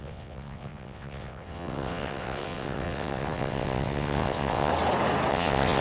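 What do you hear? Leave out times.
Mercedes-Benz G-Class twin-turbo V8 engine revving and running hard under off-road driving, its pitch stepping up and down, with tyres on loose gravel and dirt.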